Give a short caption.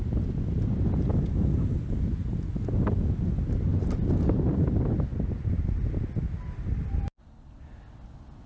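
Wind buffeting the microphone in gusts.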